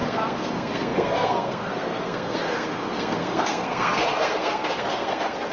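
Chicago L rapid transit train running, heard from inside the car: a steady rumble of wheels on rail with clicks over the rail joints.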